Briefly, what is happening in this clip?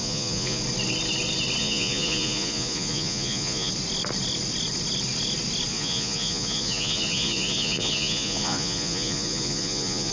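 Crickets and other field insects calling.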